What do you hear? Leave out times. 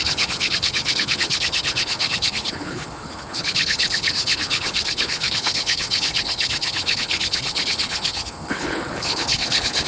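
Hand-drill friction fire: a wooden spindle spun back and forth between the palms, drilling into a wooden hearth board with a fast, steady, scratchy rasp as it grinds out wood dust.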